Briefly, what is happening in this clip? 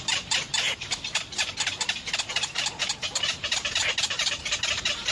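Little egret nestlings giving a continuous rapid ticking, rattling chatter.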